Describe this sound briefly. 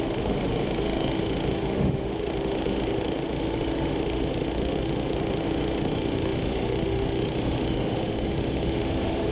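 Kart engine heard from on board at racing speed, its pitch climbing steadily along each straight and dropping sharply each time the throttle is lifted for a corner, several times over, with steady wind and track noise underneath.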